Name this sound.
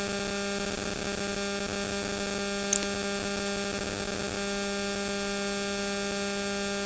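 electrical hum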